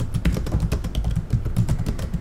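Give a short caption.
Typing on a computer keyboard: a quick, uneven run of key clicks with brief pauses between bursts.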